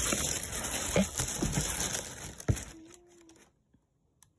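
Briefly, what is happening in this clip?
Thin plastic carrier bag rustling and crinkling as hands handle a pizza box inside it.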